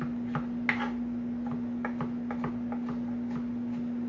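Kitchen knife chopping garlic on a bamboo cutting board: quick, even blade strikes about three to four a second, one of them louder about a second in, over a steady low hum.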